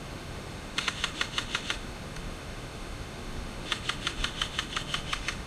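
Airsoft rifle firing on full auto in two bursts of rapid, evenly spaced shots at about eight a second: a short burst about half a second in and a longer one about three and a half seconds in.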